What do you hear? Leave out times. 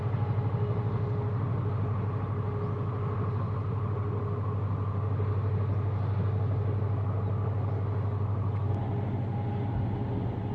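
Diesel locomotive engine running with a steady low drone as it hauls a long passenger train.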